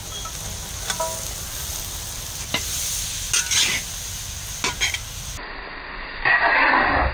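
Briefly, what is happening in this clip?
Chopped vegetables sizzling in a large metal kadhai over a wood fire, with a long metal spatula scraping and clanking against the pan as they are stirred.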